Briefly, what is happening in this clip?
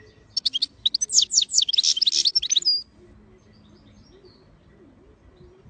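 European goldfinch singing.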